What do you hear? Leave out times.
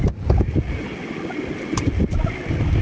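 Rumbling workshop noise with scattered clicks and knocks as work goes on at a CNC plasma table.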